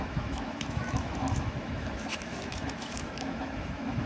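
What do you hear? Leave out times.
Plastic VCD cases and their sleeves being handled.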